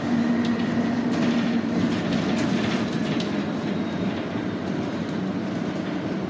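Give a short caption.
Cabin noise of a 2019 Nova Bus LFS Hybrid city bus in motion: steady drivetrain and road noise.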